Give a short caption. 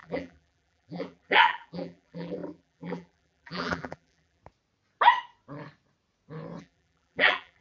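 Old English Sheepdog (bobtail) puppy barking at its own reflection in a mirror.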